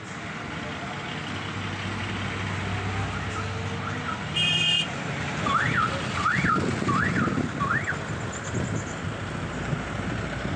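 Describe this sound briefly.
Bus engine and road noise, rising as the coach gets moving and heard from inside it.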